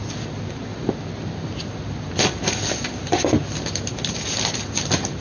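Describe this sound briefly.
Paper and cardboard phone packaging being handled: a thin protective paper sheet crinkling and rustling, with scattered taps and scrapes of the box and its inserts.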